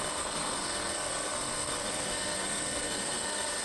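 A steady hum with a hiss over it, with no distinct sound standing out.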